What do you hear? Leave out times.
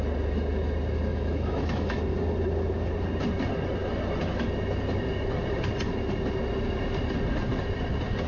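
Railroad motorcar (track speeder) running along the rails: a steady low engine and rolling rumble, with irregular sharp clicks as the wheels cross rail joints.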